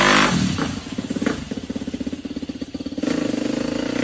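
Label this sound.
motorcycle engine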